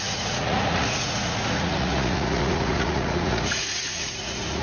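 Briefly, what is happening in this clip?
Excavator's diesel engine running steadily.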